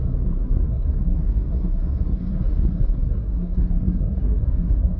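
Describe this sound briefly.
Steady low rumble of a car driving on the road, engine and tyre noise. A few short faint high tones come through now and then.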